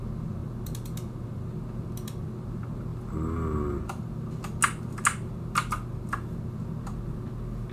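Computer keyboard and mouse clicking: a scattered handful of sharp clicks, several close together in the second half, over a steady low hum.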